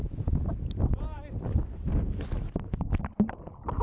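Wind buffeting an action-camera microphone as a steady low rumble, with one short wordless vocal sound about a second in. Several sharp knocks from handling the camera come in the last second or so.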